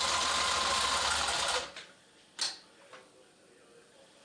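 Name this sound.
sewing machine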